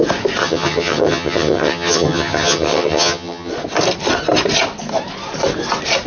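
Long metal hand plane shaving wood off a guitar body's top in repeated short, irregular strokes, each a brief scraping hiss as a curl of wood comes off.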